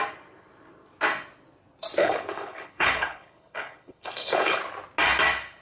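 Small glass jars clinking and knocking on a tabletop as they are handled and small blue pieces are moved between them: about eight separate clinks and knocks, some with a short glassy ring.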